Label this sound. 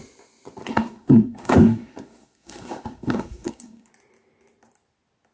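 cellophane wrap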